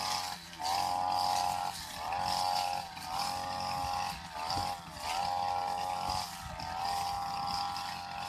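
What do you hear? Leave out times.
Backpack brush cutter with a metal grass blade running at high revs.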